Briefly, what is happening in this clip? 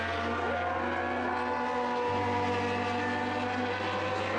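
1980s Formula One cars with Cosworth DFV V8 engines running at racing speed, the engine note climbing and dropping again and again as the cars accelerate through the gears and pass by.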